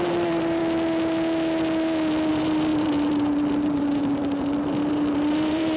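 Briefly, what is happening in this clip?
2007 Honda CBR600RR's inline-four engine running at racing revs, its note rising and falling slowly as the throttle is worked through corners, under heavy wind rush.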